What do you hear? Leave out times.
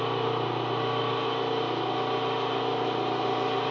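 Lathe motor running with a steady hum and whine.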